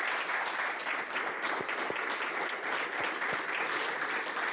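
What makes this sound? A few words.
applause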